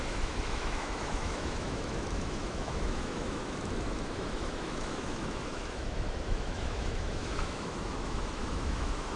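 Surf breaking along the beach, with wind buffeting the microphone: a loud, steady rush of noise with a heavy low rumble.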